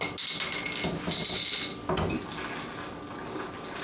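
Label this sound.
pill bottle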